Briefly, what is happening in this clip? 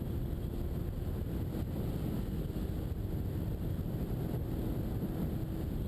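Kawasaki Ninja 250R's parallel-twin engine under way.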